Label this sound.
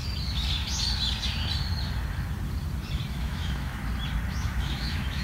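birds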